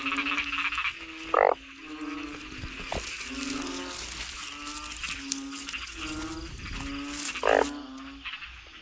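A chorus of frogs calling at a breeding pool: short pitched croaks repeat about once or twice a second, with two louder, nearer calls about a second in and again near the end.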